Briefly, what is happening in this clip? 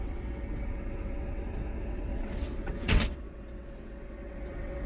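Truck air-ride seat being handled.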